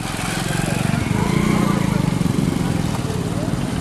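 A motorcycle engine running close by with a fast, even putter, getting louder toward the middle and easing off again.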